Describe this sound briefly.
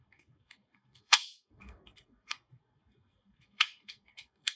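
Sharp plastic clicks and snaps from a Baseus rotation-type universal travel adapter being handled as its plug pins are worked out and clicked into place. The clicks come irregularly, singly and in quick clusters, with faint handling rustle between them.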